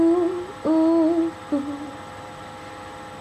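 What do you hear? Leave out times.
A woman's voice, unaccompanied, humming a few short, soft notes.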